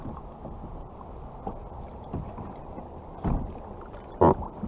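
Wind buffeting the microphone and water around a plastic kayak, a steady low rumble, with two short thumps from handling gear on the hull, the louder one about four and a half seconds in.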